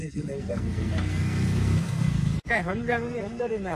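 Low, steady rumble of street traffic, like a road vehicle going by, lasting about two seconds. It ends at an abrupt cut, after which a man is talking.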